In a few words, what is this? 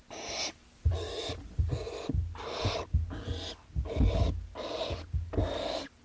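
owl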